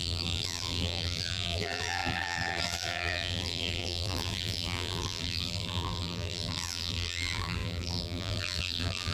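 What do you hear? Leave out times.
Birds chirping, with a rooster crowing among them.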